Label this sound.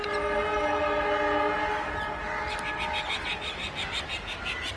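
train horn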